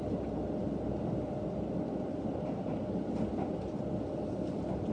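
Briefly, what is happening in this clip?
Cabin noise of a KiHa 183 series diesel express train running.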